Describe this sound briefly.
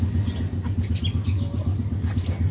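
A steady low hum runs throughout. Over it are faint thin squeaks and soft clicks from newborn Shih Tzu puppies nursing.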